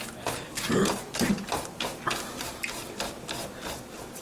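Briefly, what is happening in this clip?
Irregular metallic clicks and rattles of a screwdriver and parts knocking against a steel PC case as it is reassembled.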